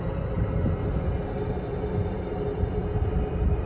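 Steady cabin roar of a Boeing 737-500 in flight, heard from inside its lavatory: a low rumble of airflow and engines with a steady hum over it.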